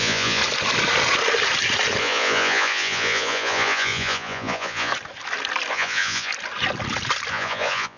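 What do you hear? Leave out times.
Raw prawns being washed by hand in a large aluminium pot.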